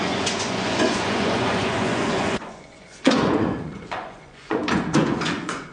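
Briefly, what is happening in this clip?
Kitchen tap running steadily into a stainless-steel sink, with clinks of dishes and cutlery being handled.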